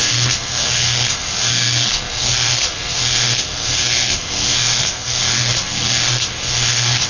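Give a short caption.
Jacob's ladder high-voltage traveling arc buzzing and hissing as it climbs the wires, over a steady low hum.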